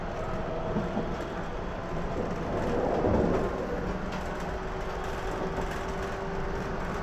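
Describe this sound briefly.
JR Kyushu 811 series electric train with outside-fan traction motors running, heard from inside the car. The motor whine climbs slowly in pitch as the train gathers speed, over a steady rumble of wheels on rail, with a few sharp clicks over rail joints.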